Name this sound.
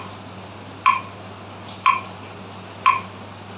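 metronome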